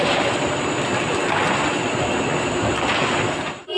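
Steady classroom background noise, a hiss without words, with a few faint taps spread through it and a brief dropout just before the end.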